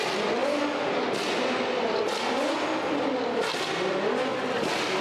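Supercar engine revving in repeated rising and falling blips, with bursts of rushing noise over it.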